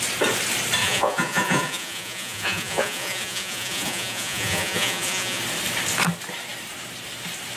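Elk steaks sizzling in a cast-iron pan, a steady hiss, with scattered metal clinks and taps of a knife as a cooked steak is cut open; a sharper knock about six seconds in.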